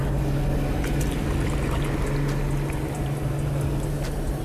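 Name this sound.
motorboat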